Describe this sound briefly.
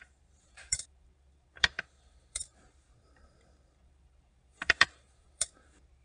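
Small, sharp metallic clicks and taps of a watchmaker's screwdriver and tweezers against a watch movement's bridge, plate and screws as the barrel bridge screws are backed out and the bridge is lifted off. The clicks come singly.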